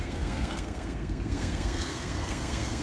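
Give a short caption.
Wind buffeting the microphone as a steady low rumble, with faint voices of people walking by.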